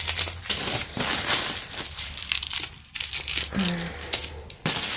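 Small plastic bags of diamond-painting drills crinkling and rustling as they are handled and pulled from a larger plastic bag, with a brief lull about three seconds in.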